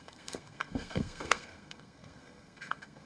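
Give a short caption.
Handling noises: scattered rustles and clicks.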